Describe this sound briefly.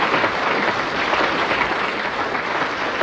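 Audience applauding: a dense, even clapping.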